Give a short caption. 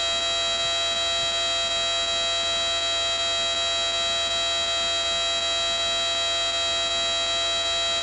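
Steady electrical hum and whine made of several fixed high tones, unchanging throughout, with no crash, impact or other event sounds.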